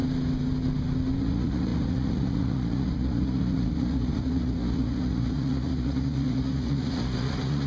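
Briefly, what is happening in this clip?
Sea-Doo GTX 215 personal watercraft's supercharged Rotax three-cylinder engine running at cruising speed under a hiss of water.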